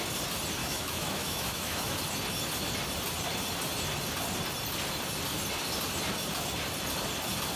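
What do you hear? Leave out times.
Sawmill lumber-handling machinery running: a chain transfer conveyor carrying boards past a fencing and positioning unit, making a steady, dense rattle and clatter with a faint high whine.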